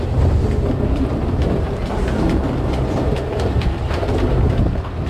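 Steady low rumble with scattered light clicks and clatters: a metro station escalator running, heard from on the escalator.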